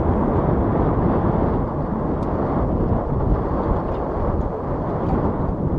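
Wind buffeting the microphone: a steady, loud low rumble with a few faint ticks.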